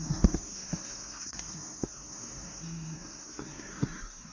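Steady high-pitched chorus of crickets in forest grassland, with a few sharp clicks over it.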